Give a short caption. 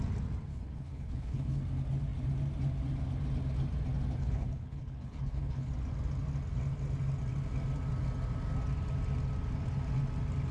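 Car engine running steadily.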